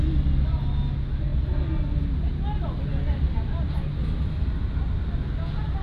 Small bus station, Traffic sound, The old man is singing, Dog sounds